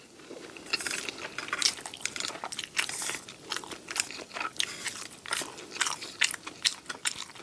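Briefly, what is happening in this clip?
Close-miked eating sounds of black bean noodles (jjapaghetti).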